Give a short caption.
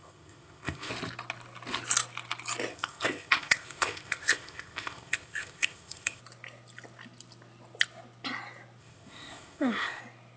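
Hot Cheetos being chewed close to the microphone.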